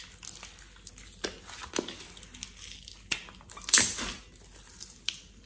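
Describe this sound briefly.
Hands squeezing, stretching and folding thick slime in a glass bowl, giving irregular sticky squelches and crackling pops.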